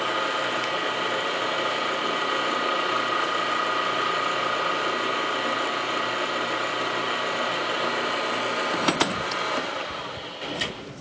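Mill-drill spindle running steadily with a whine while a hole is drilled into a metal part. About nine seconds in there are a couple of clicks and the machine winds down and stops, followed by a few light metallic clicks.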